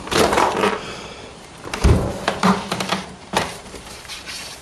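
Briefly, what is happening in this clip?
Lace net curtain rustling and handling noise as a camera is pushed against and through it, in uneven swells with several sharp knocks.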